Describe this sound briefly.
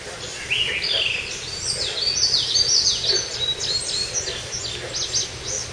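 Songbirds singing.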